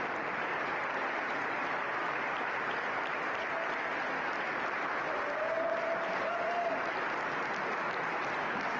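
Large audience applauding steadily, a dense even clapping. A short held tone rises faintly above it about five and a half seconds in.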